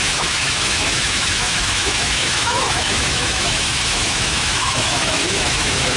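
Steady, even outdoor background hiss, with a few faint, brief wavering sounds about three and five seconds in.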